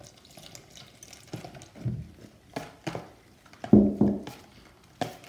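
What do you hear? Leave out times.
Wire whisk stirring flour and warm water into a paste in a plastic tub, with irregular clicks and taps of the whisk against the container.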